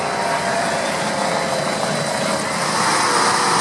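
Early-1970s Ford Mustang drag car's engine running steadily at low speed as the car rolls forward after its burnout, heading to stage at the line.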